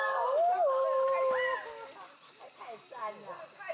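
Several people giving long, drawn-out yells with wavering pitch, the voices overlapping; they stop about two seconds in, leaving fainter voices.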